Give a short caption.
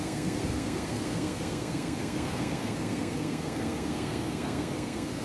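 Palm oil mill machinery running: a loud, steady industrial din with faint constant hums.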